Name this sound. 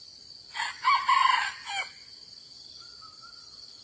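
rooster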